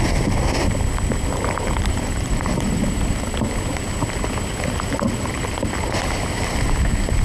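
Raindrops tapping on a helmet in quick, irregular ticks over a steady low rumble of rain and wind noise.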